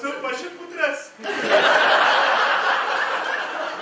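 An actor's line on stage, then about a second and a half in a theatre audience breaks into loud laughter that carries on and slowly eases off.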